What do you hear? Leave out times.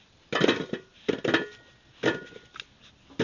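Kitchen clatter.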